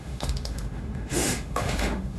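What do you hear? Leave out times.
Light clicks and taps of a plastic diamond-painting tray and its cardboard box being handled on a wooden table.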